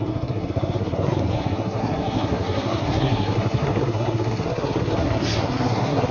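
Motorcycle engine running steadily under way, a low hum with fast even pulsing. A short high chirp sounds about five seconds in.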